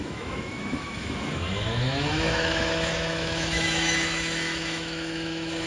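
An engine speeds up over about a second, starting about a second in, then holds a steady high speed.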